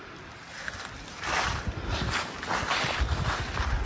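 Irregular rustling and scuffing of a person moving on a trail, faint at first and getting louder about one and a half seconds in.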